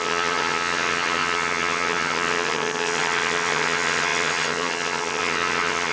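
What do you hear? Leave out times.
Shop vacuum running steadily with a motor whine, used to suck engine coolant out of a snowmobile's lower cooler hose.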